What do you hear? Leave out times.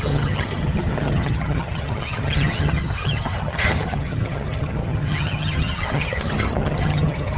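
Strong wind buffeting the microphone over choppy water, a steady rumble that rises and falls in gusts, with a few scattered faint clicks.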